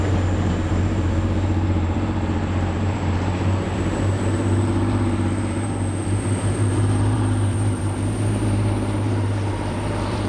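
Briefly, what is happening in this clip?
Colas Rail Class 70 diesel locomotive 70805 running light past.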